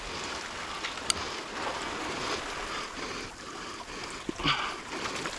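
Small sea waves washing against a concrete breakwater, with wind buffeting the microphone. A single sharp click about a second in.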